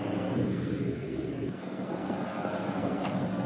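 The LS1 V8 of a BMW E36 running steadily as the car is driven slowly, a low, even engine note.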